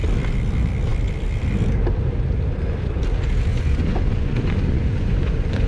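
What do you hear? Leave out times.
Wind on a bike-mounted action camera's microphone over the steady rumble of a Scott Addict Gravel bike's tyres rolling on a dirt path, with scattered sharp clicks.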